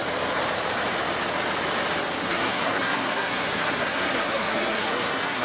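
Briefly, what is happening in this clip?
Peterbilt 389 semi truck's diesel engine idling steadily.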